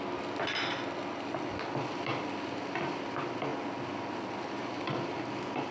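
Spatula stirring vegetables in a non-stick frying pan: irregular knocks and scrapes against the pan, the loudest just under a second in, over a steady low sizzle of frying.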